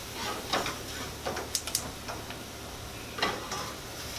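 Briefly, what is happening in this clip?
Chicken frying and sizzling in a pan on a stovetop, with irregular clinks and scrapes of a utensil stirring it against the pan.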